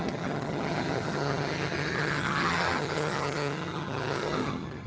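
Pit bike engine running hard. About three seconds in its pitch swings up and down several times in quick throttle revs, then falls away near the end.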